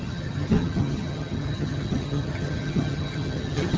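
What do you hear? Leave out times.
Steady low mechanical rumble with a faint, steady high-pitched whine, and scattered soft knocks.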